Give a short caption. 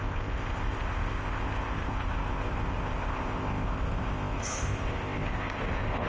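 A motor vehicle's engine idling steadily, with a constant low hum.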